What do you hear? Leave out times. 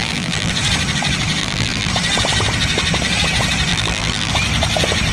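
A few clicks as the spinning rod is cast.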